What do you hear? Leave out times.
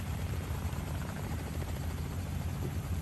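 Robinson R44 helicopter running on the ground: a steady low drone with no let-up.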